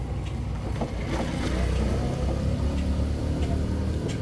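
Motor scooter engine running on the street, its pitch rising and falling from about a second in as it passes, over a steady low engine hum.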